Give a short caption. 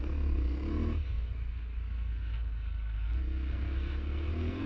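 Enduro dirt bike engine running under way on a trail, its pitch rising and falling again and again as the throttle is worked, with clatter from the bike over the rough ground.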